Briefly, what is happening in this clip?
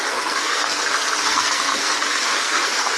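Water rushing and splashing steadily in a concrete water tank, an even, unbroken noise.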